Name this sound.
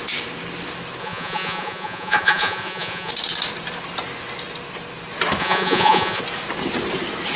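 ratchet wrench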